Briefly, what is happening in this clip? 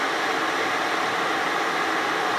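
Breville VKJ367 Brita Hot Cup hot water dispenser heating water towards the boil.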